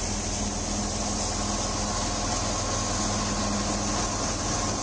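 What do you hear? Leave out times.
Wheat thresher running steadily while threshing wheat: a loud, constant machine drone with a steady low hum and a noisy rush over it.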